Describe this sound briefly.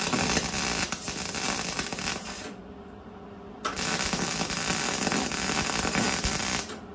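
Electric arc welding on galvanized steel Unistrut channel.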